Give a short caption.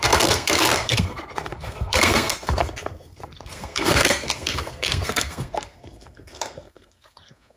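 A dog nosing and pawing at a plastic puzzle feeder, moving its pieces: irregular bursts of plastic clacking, rattling and scraping with quieter gaps between.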